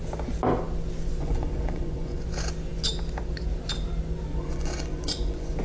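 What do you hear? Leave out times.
Carving knife whittling a block of jelutong wood: a string of short slicing and scraping cuts.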